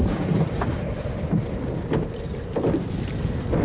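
A low rumble with a handful of soft, separate clicks and knocks scattered through it, about five in four seconds.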